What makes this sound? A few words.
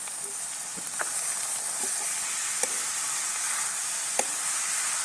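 frying food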